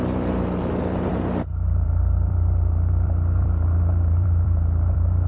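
Two-stroke paramotor engine running in flight, a steady low drone. The sound changes abruptly about one and a half seconds in and steps louder with a click near the end.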